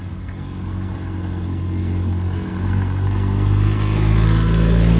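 A motor vehicle engine running steadily at low revs, growing gradually louder.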